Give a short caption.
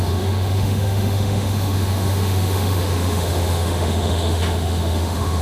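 Hitachi Zaxis 210 excavator's diesel engine running under load, its steady hum shifting in pitch as the hydraulics work the boom and bucket.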